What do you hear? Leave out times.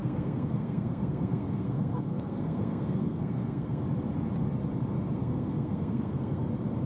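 Steady cabin noise inside a Boeing 757-200 in flight: the low, even roar of the engines and airflow, unchanging throughout.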